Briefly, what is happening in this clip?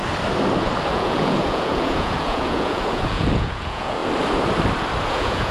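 Surf breaking and washing on the beach, with wind buffeting the microphone.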